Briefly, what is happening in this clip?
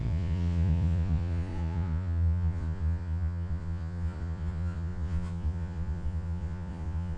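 Motor vehicle's engine and road noise heard from inside while driving along a street.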